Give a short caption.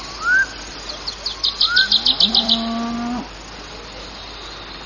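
Crickets making a steady high drone, with birds calling over it.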